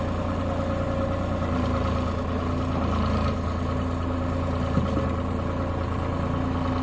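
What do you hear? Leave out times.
Tractor diesel engine running steadily, holding an even speed with no revving.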